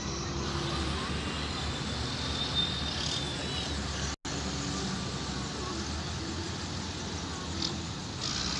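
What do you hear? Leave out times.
Tractor diesel engines running as tractors drive slowly past, with crowd voices.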